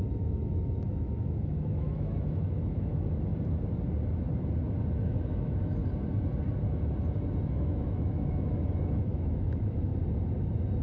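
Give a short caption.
Steady cabin roar of an Airbus A320neo in flight, heard from a window seat over the wing: its CFM LEAP-1A engines and the airflow make a deep, even rumble.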